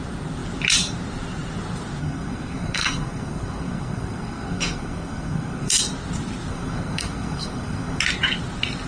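Scattered sharp clicks and ticks, about seven of them at uneven gaps, the loudest about five and a half seconds in, over faint steady room noise.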